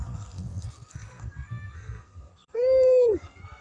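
Wind buffeting the microphone in gusts, with one loud drawn-out call about three seconds in, its pitch rising then falling.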